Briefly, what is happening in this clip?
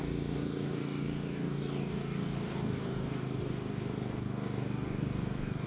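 Small wooden boat's engine running steadily under way, with water noise from the hull.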